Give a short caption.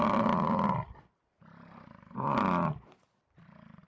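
Bison bellowing: a run of deep calls, long ones mixed with shorter ones.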